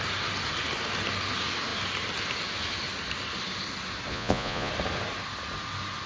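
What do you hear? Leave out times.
Rapido F40PH model locomotive running on track: a steady rolling hiss that slowly fades.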